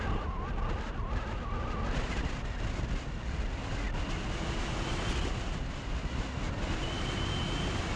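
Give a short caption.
Car driving, heard from a microphone on its roof: steady road and wind noise with faint whining tones that drift slowly up and down.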